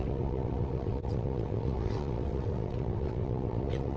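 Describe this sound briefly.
Steady low room hum with faint, scattered ticks and rustles as the pages of a board book are handled and turned.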